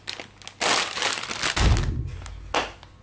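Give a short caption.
A plastic bag of spinach leaves crinkling and thumped down on a table.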